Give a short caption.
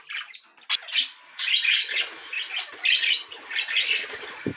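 Budgerigars chattering.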